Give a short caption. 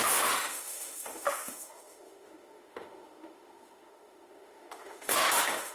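Showdown rally: the ball rattles from the metal pellets inside it as it rolls across the wooden table, with sharp knocks as the bats strike it and it hits the side walls.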